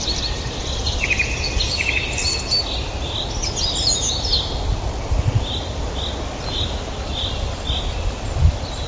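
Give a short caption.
Several songbirds singing in overlapping trills and chirps, over a low outdoor rumble.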